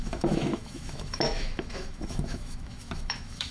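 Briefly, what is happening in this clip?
Scattered metal clicks, scrapes and knocks of an Ingersoll-Rand 2131 air impact wrench's rotor housing being worked and pressed into its body.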